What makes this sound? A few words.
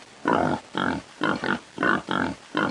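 cat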